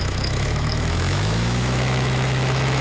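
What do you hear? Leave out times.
Case IH 845 tractor's four-cylinder diesel engine running steadily while working the soil.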